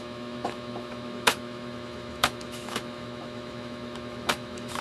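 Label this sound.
laptop disassembly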